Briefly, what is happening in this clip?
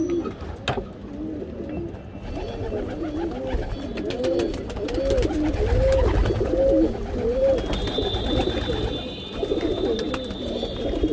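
Several pigeons cooing continuously, low rolling coos overlapping one another, with a few faint clicks of fishing tackle being handled.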